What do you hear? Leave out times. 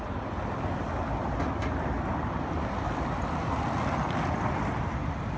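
Vintage electric tram rolling along its street rails toward the listener.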